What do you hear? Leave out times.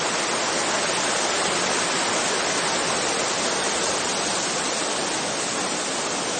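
Mountain stream rushing over boulders and small cascades into a pool, a steady even rush of water.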